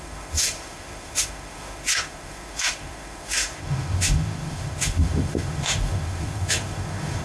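A steady series of short, sharp clicks, about one every three quarters of a second, with a low rumble coming in about three and a half seconds in.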